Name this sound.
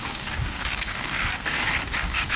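lava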